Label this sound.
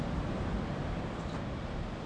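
ocean surf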